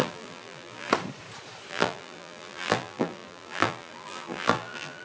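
Fists striking a wall-mounted wing chun sand bag in slow, even punches: a sharp thud about once a second, roughly eight in all.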